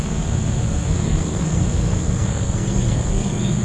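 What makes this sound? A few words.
golf club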